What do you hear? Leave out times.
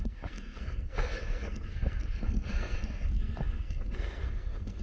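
Running footfalls on a dirt trail, a steady quick rhythm of foot strikes, over a low rumble on the microphone.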